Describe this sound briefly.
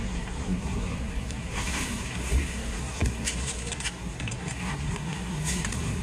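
Steady low rumble of an idling minivan heard from inside the cabin.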